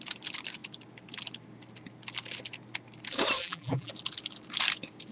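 Plastic layers of a 5x5 Rubik's cube clicking and clacking as they are turned by hand: quick runs of small clicks, then scattered turns with a louder clack about three and a half seconds in.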